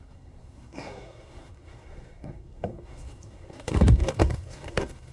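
Knocks and thumps of a landed zander being handled and laid down in a boat: a few light clicks, then a burst of heavy thumps about three and a half seconds in and a couple more soon after, over a low steady rumble.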